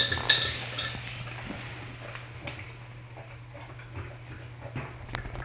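A dog eating from a metal food bowl: irregular small clicks and crunches, with two louder clinks of the bowl ringing just after the start. A faint steady hum runs underneath.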